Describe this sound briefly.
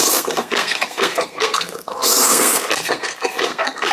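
Close-miked eating sounds: slurping ramen noodles and chewing.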